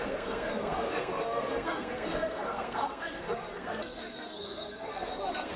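Spectators' crowd chatter, many overlapping voices talking at once. About four seconds in, a single high, steady whistle-like tone sounds for just under a second.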